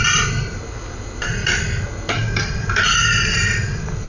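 Metal utensils clinking and scraping against steel cookware: several separate light knocks, some with a short ring, over a steady low rumble. The sound cuts off suddenly near the end.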